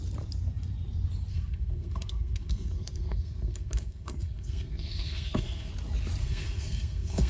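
Scattered small wet clicks and crackles from the mangrove mud around a crab burrow, irregular and close together, over a low steady rumble.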